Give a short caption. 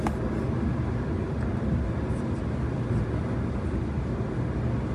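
Steady road noise of a car driving, engine and tyre rumble heard from inside the moving car.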